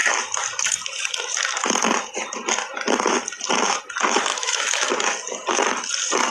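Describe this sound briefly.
Close-up chewing of hard refrozen ice coated in matcha powder.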